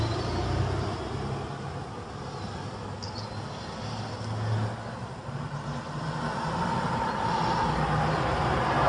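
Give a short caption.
Outdoor background noise.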